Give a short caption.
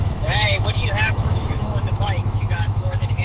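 Yamaha MT-03's parallel-twin engine running at low, steady revs as the motorcycle rolls slowly in traffic.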